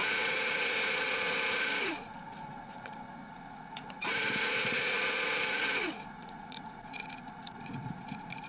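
Drill press boring into a metal block held in a drill-press vise: two bursts of drilling about two seconds each, the tone sinking as each one ends. Light clicks and rattles of handling follow.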